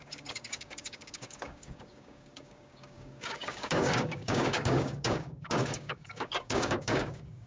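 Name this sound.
roof tiles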